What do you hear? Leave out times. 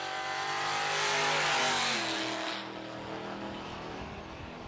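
A drag-racing vehicle's engine accelerating hard.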